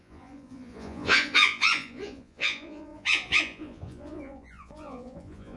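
Puppies yapping: about seven sharp, high-pitched yaps in quick runs, between about a half and three and a half seconds in.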